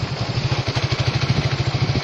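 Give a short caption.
Motorcycle engine running steadily while being ridden along a rough dirt track.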